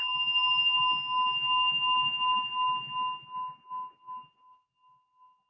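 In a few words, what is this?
meditation bell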